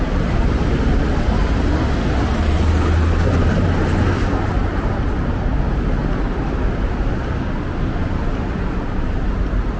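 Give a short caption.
City street traffic: a continuous wash of passing cars.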